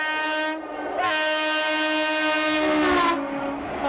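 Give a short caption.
Passenger coaches rushing past at speed with wheel clatter, the noise fading as the train runs off into the distance.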